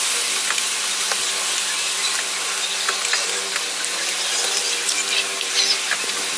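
Homemade razor-blade circle cutter scraping around on a thin sheet as it cuts out a disc: a steady scratchy hiss with scattered small clicks, over a faint steady hum.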